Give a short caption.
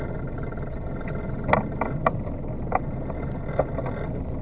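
Sailboat's inboard engine idling steadily at the dock, with scattered knocks and clunks on deck as the mooring lines are worked.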